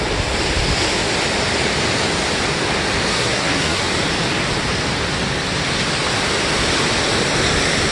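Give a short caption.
Pacific Ocean surf: a steady wash of breaking waves, with wind rumbling on the microphone.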